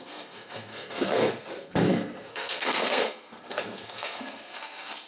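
Packaging being handled and pulled open, with rustling and scraping in several bursts, the sharpest about one and a half seconds in.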